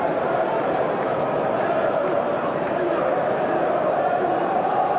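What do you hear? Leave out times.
Football stadium crowd noise: a steady mass of voices with a wavering, drawn-out chant running through it. Occasional sharp knocks of the ball being kicked cut through.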